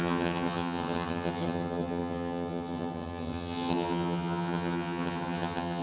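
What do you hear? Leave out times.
Ocean surf breaking on a sandy beach.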